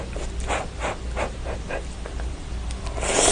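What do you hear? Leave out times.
Close-up eating sounds of malatang: chewing and biting with many small wet clicks, and chopsticks working in the metal pot.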